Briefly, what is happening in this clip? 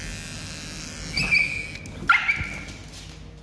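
Small cordless paw trimmer buzzing steadily on a Maltese's paw pads.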